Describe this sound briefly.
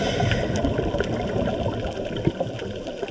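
Diver breathing through a scuba regulator underwater.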